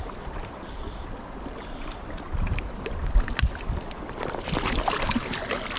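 Small freestone trout stream running over rocks, with wind buffeting the microphone. In the second half a cluster of sharp crackles builds up and is densest about four and a half seconds in.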